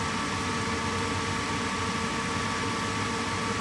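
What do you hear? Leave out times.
Carrier 58PAV gas furnace starting a heating call: a click.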